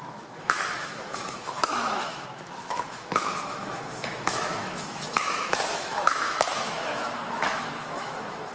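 A pickleball rally: about eight sharp pops of paddles striking the hard plastic ball, roughly one a second, each with a short echo in the hall.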